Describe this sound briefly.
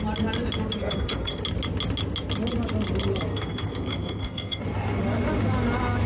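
Metal lathe work.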